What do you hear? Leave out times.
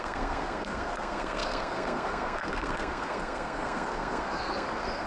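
River water rushing steadily past the bank, with three short high chirps that dip and rise in pitch.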